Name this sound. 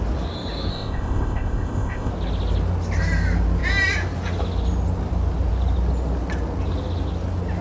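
raven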